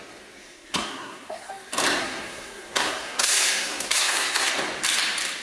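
A step team stomping and clapping in unison on a wooden stage, one sharp strike about every second, breaking into a fast flurry of strikes about halfway through, with hall echo after each.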